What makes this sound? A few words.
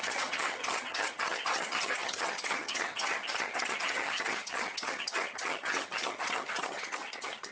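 applause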